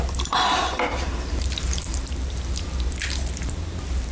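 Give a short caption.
Close-up wet eating sounds: a person slurping cold milmyeon wheat noodles out of their broth and chewing, with about half a dozen loud slurps spread through. A steady low hum runs underneath.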